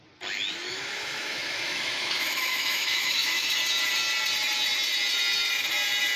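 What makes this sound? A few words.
angle grinder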